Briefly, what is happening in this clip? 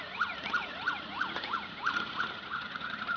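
Motorcycles riding slowly past with their engines running, over which a siren sounds.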